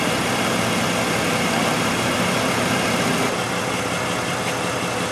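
Jeep Liberty 3.7-litre V6 engine idling steadily while misfiring on cylinders 4 and 6, a misfire traced to ignition coils with shorted secondary windings.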